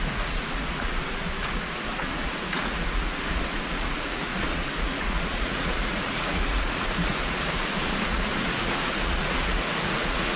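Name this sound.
footsteps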